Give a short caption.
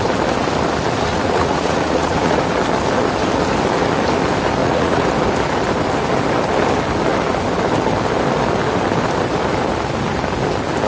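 Heavy rain falling steadily on paved paths, lawn and standing water: a dense, even hiss.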